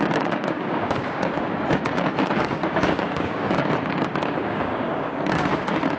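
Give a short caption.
Fireworks display: a dense barrage of aerial shells bursting.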